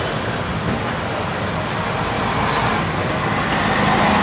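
Steady background noise: a low rumble with hiss running throughout, growing slightly louder near the end.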